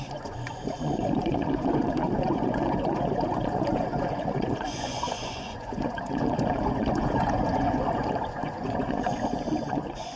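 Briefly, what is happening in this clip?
Underwater sound of a scuba diver breathing through a regulator: long rushes of exhaled bubbles gurgling.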